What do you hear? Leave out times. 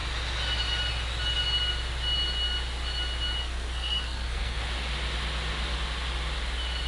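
Steady low electrical hum and hiss.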